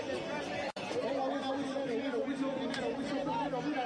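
Crowd of spectators chattering, a steady babble of many voices. The sound drops out for an instant about a second in.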